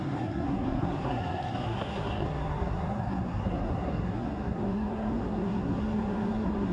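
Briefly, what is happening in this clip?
Aprilia RSV4 V4 motorcycle engine heard from on board at track speed.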